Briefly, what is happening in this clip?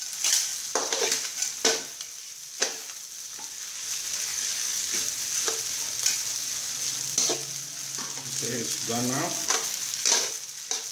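Glass noodles and vegetables sizzling in a hot metal wok while being stir-fried, with a metal spatula and tongs repeatedly scraping and clinking against the pan.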